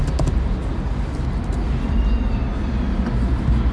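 Computer keyboard typing: a quick run of about five keystrokes in the first half second, then only a steady low hum.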